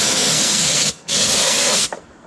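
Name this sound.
spray gun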